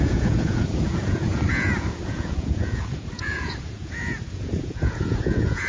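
Crows cawing, short harsh caws repeated every second or so and overlapping as several birds call, over a low rumbling noise that is strongest in the first second.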